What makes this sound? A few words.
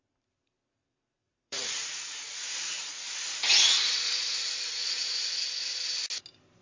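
welder, angle grinder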